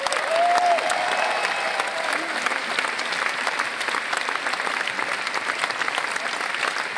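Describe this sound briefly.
Large theatre audience clapping in a long, steady ovation, with a few scattered voices calling out over the clapping.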